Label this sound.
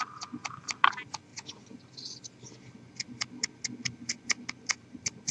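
ticking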